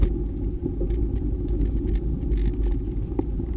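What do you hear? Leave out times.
Bicycle riding along a dirt and gravel track, heard from a camera mounted on the bike: a steady low rumble of the tyres on the rough surface, with frequent small clicks and rattles from the bike.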